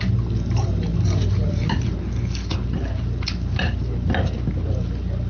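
Eating with chopsticks: about six scattered soft clicks and mouth sounds, the loudest near the middle, over a low steady hum.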